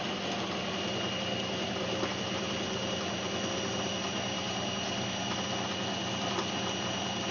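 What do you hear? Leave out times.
Metalmaster MML 1830V bench lathe with a new motor and a smaller motor pulley, running unloaded at its top speed. A steady whine comes from the motor and belt drive.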